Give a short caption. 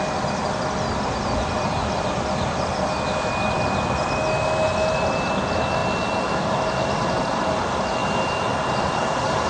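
Boeing 767 airliner's jet engines heard from a distance on approach: a steady rushing noise with a faint engine whine that slowly rises in pitch.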